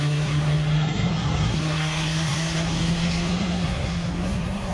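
Two sport motorcycles running hard on a race track, their engines held at high revs, the pitch dipping slightly near the end as they pull away.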